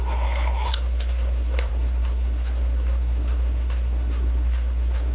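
Steady low electrical hum with faint, regular ticking about two to three times a second, and a soft sip of coffee in the first second.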